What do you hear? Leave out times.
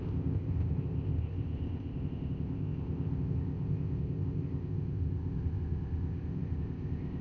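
Motorcycle engine running while riding, with rushing wind noise.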